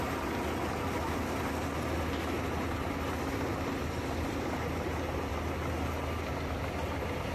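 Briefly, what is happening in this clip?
Heavy earthmoving machinery at work: the diesel engines of a bulldozer and dump trucks running steadily.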